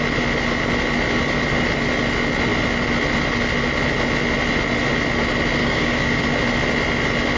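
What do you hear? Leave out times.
Air-conditioner condensing unit running during a manual pump-down, its compressor and condenser fan giving a steady hum with a constant high whine while the contactor is held in by hand.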